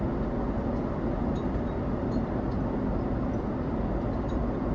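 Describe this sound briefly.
Steady rushing cabin noise of an airliner in flight, engine and airflow noise heavy in the deep end.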